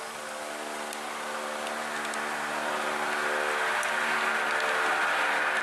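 John Deere 6250R tractor's six-cylinder diesel engine running steadily under load as it pulls a 7-furrow plough through the soil, growing steadily louder as the tractor approaches.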